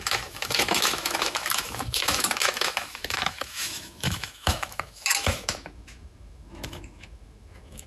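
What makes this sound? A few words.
pouring water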